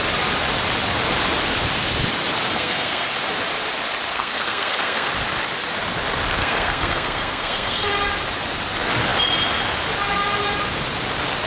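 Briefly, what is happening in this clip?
Heavy rain pouring down on a busy road: a steady hiss of rain and tyres on the wet surface.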